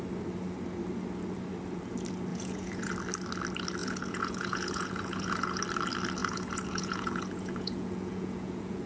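Coffee pouring in a thin stream into a ceramic cup, a light trickling and splashing that starts about one and a half seconds in and runs for about five seconds. Under it, a steady low hum.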